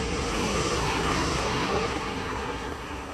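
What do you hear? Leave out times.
Electric multiple-unit passenger train running past the platform at speed: a loud, steady rumble of wheels on rail with a steady tone over it. It fades as the train draws away.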